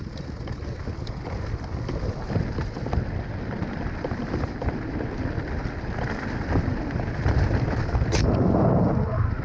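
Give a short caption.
Mountain bike descending a loose rocky trail: tyres crunching and the bike rattling over stones, with wind buffeting the microphone.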